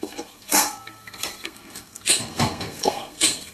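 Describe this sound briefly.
Metal hand tools clinking and tapping on the 8 mm bolts of the plastic guard over a motorcycle's rear brake caliper.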